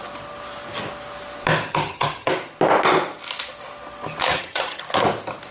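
Sharp knocks on the wooden walls of a mold box, starting about one and a half seconds in: a quick run of about six, then a few more spaced out.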